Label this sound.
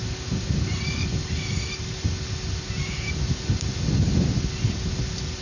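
bird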